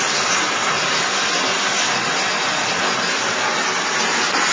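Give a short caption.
Water running steadily in a steady rush.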